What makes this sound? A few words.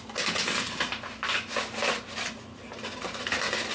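paper bag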